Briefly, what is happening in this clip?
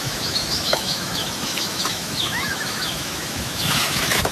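Outdoor farmyard ambience with small birds chirping repeatedly.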